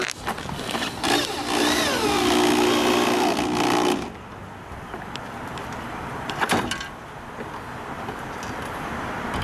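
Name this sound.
electric drill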